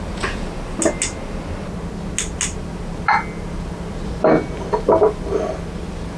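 White porcelain cup and saucer set down on a wooden table: a solid knock about four and a half seconds in, then two or three light clinks of cup against saucer. Before it come a few faint ticks and a single short ringing clink.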